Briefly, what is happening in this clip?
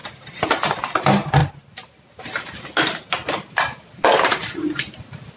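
Handling noise from a plastic laptop-style power adapter and its cables being moved and turned over on a wooden workbench: scattered knocks, rustles and clicks.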